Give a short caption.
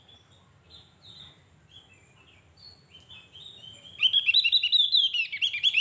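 Javan grey-throated white-eye (opior Jawa) singing.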